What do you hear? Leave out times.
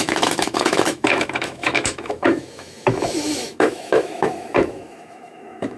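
Tarot cards being shuffled by hand.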